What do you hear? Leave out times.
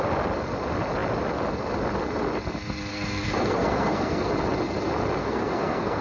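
80cc bike's engine running steadily under way on the road.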